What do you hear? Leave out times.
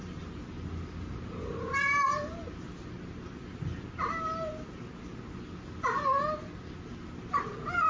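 A domestic cat meowing over and over.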